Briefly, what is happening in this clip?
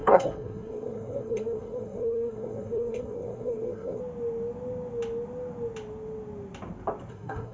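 Arctic front-loading washing machine turning its drum for a tumble on a 60° cottons programme.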